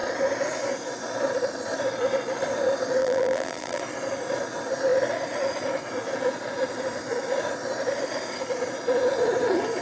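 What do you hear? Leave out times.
Hand gas torch burning steadily, a continuous hiss with a wavering rumble in it, as its flame heats the aluminum crankcase around a bearing bore so the bearing will go in more easily.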